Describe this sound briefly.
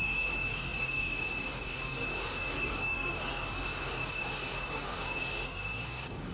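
Steady jet whine from a parked Airbus airliner.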